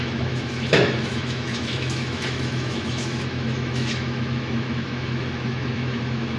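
Kitchen clatter of dishes being handled: a sharp knock about a second in, then a few lighter clicks over the next three seconds, over a steady low hum.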